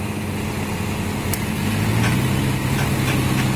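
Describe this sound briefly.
Diesel engines of a Hitachi excavator and a small flatbed truck running.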